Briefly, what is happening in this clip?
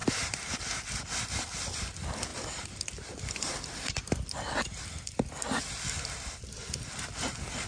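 Hatchet blade slicing through a cooked steak and knocking down onto a split-wood board.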